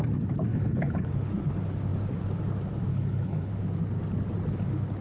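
Tender's outboard motor running steadily under way, a low even hum with a hiss of wind and water over it.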